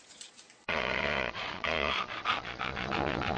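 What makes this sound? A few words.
dog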